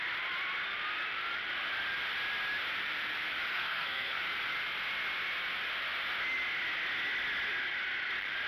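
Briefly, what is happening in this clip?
Dirt-track sportsman race car's engine heard from inside the car, running at an even, steady speed with a high whine.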